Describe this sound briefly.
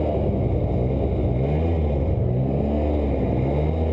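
Snowmobile engine running under load through deep fresh snow, its pitch rising and falling over and over as the throttle is opened and eased.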